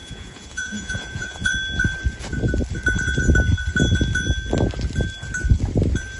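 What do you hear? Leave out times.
Bells on a grazing herd of hair goats ring on and off, clinking irregularly as the animals move and feed. A steady low rumble runs underneath.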